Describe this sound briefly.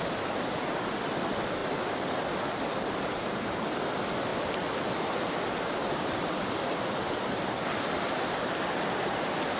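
Rocky mountain stream rushing and splashing over boulders in a steady, unbroken rush of water.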